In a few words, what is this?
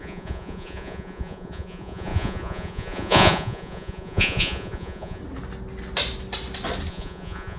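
mat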